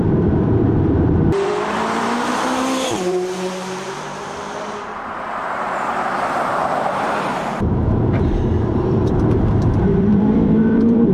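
McLaren 570GT's twin-turbo V8 heard from inside the cabin, pulling hard with its pitch climbing, dipping briefly at a quick upshift near the end and climbing again. In the middle a car is heard from the roadside accelerating, changing gear and passing by.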